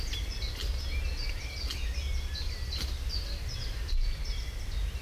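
Songbirds chirping continuously, with a sharp scratchy strike about once a second as a wood gas stove is lit, and a low thump just before four seconds in.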